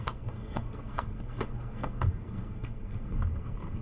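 A tarot deck being shuffled by hand: a series of sharp card snaps, coming quickly in the first two seconds and more sparsely after.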